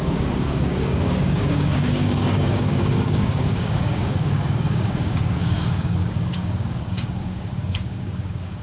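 Low engine rumble of a passing motor vehicle, growing louder and then fading away. Near the end come four short, high-pitched clicks.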